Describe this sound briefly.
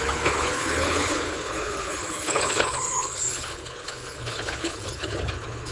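Peterbilt 320 garbage truck with an Amrep automated side-loader arm working at the curb: the natural-gas engine runs steadily under the hydraulic arm as it lifts and dumps carts. Sharp knocks are heard several times as the carts bang against the hopper, and short gliding whines come from the arm's hydraulics.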